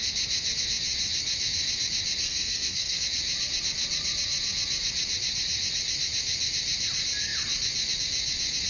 Unnamed Road, Piedralaves, Ávila, España - Chicharras y Oropéndola Europea
Grabando por la zona... escuché un ave que resultó ser Oropéndola Europea. Me pareció un sonido muy bonito y aunque había muchas chicharras... la Oropéndola se hacía oír entre el bosque.